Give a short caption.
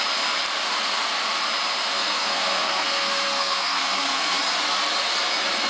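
Household vacuum cleaner running steadily, a constant rush of air with a faint steady whine from its motor.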